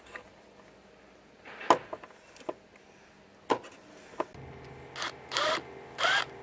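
A few sharp clicks of a screwdriver working a rusted hose-clamp screw. About four and a half seconds in, a cordless power driver with a socket starts running steadily, with a few louder bursts as it works the rusted screw loose.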